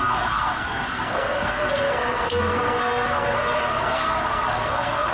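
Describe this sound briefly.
Distant emergency-vehicle siren.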